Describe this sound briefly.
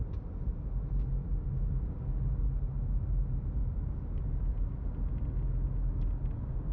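Cabin noise of a Toyota Auris Hybrid on the move: steady low road and tyre rumble.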